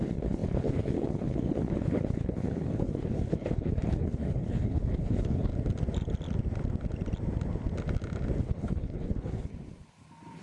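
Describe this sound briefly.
Heavy wind rush on an outside-mounted camera microphone on a Porsche Cayman MkII at track speed, mixed with the car's flat-six engine running hard.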